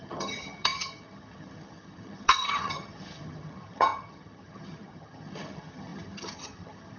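Stainless steel bowl, spoon and plate clinking about half a dozen times, the loudest a ringing clink near two and a half seconds in, as beaten egg is poured and spooned over paneer fingers.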